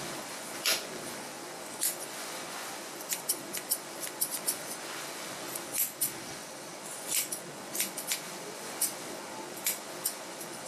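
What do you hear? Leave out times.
Grooming shears snipping through dog fur: irregular sharp snips, a few of them much louder than the rest.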